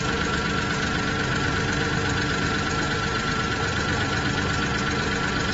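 Mitsubishi Minicab engine idling steadily at about 970 rpm, heard faintly from inside the cab. The engine is running lean at idle from low fuel pressure, which the mechanic puts down to a failing fuel pump.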